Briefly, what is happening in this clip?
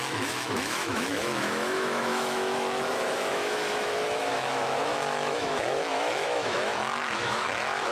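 Mega mud truck's engine revving hard, its pitch rising and falling again and again as the throttle is worked around the dirt course.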